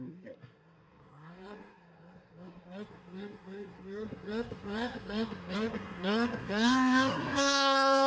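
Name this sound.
snowmobile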